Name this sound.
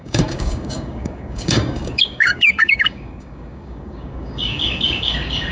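bulbul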